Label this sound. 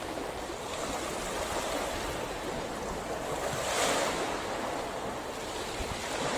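ocean waves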